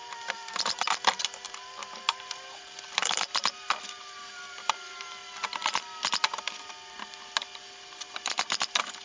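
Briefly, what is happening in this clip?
A cordless brad nailer fires at irregular intervals while cedar pickets and rails knock against each other as they are fastened. A steady hum runs underneath.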